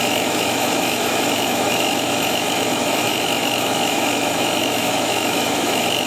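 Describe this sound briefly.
CNC mill/drill spindle running as a solid carbide end mill cuts a shallow groove in quarter-inch aluminium plate, making a steady machining noise with a constant high whine.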